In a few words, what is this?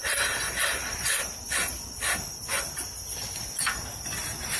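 water pump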